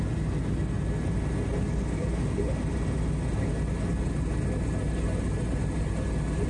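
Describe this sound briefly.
Steady cabin noise of an Airbus EC130 tour helicopter in flight, heard from inside the cabin: a constant low rotor and turbine drone with a few faint, steady whining tones above it.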